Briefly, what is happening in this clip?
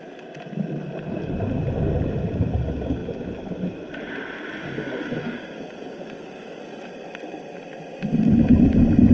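Scuba regulator breathing heard underwater through a camera housing: short hissing inhalations and exhalations of rumbling bubbles, about three breaths. Steady faint crackling of the reef runs underneath.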